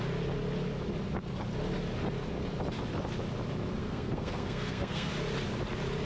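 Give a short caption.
Polaris RZR side-by-side's engine running steadily while driving on a dirt trail, its note shifting a little with the throttle, with wind buffeting the microphone.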